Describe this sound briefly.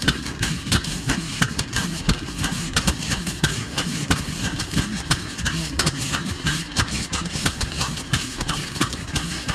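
Otori 3 hp single-cylinder hopper-cooled stationary engine of around 1940, running steadily with a fast, even beat of sharp strokes over a low hum.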